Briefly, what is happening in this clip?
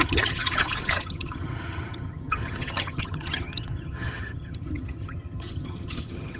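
Shallow river water splashing and trickling.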